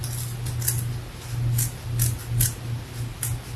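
Scissors snipping through a bear hair arrow rest pad in a quick, irregular series of faint snips, about ten in all, over a steady low hum.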